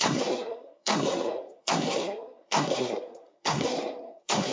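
Six rifle shots from a 7.5-inch-barrel AR-15 pistol firing 5.56 rounds, fired slowly at about one a second, each a sharp crack with a long trailing echo.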